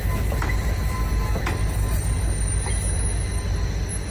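Reading and Northern passenger coaches rolling slowly past on curved track: a steady low rumble with a few sharp wheel clacks about a second apart.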